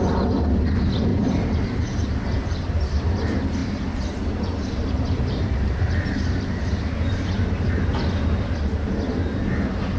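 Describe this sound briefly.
Steady low rumble of a distant Boeing 767's jet engines passing overhead, with frequent short, high bird chirps over it.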